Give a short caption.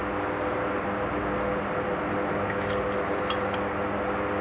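A steady machine hum.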